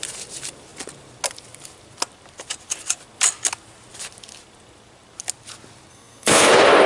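A shotgun fired twice in quick succession near the end, the shots a little over half a second apart, the second blast trailing off in a long echo. Before the shots, scattered light clicks and rattles of the gun being handled.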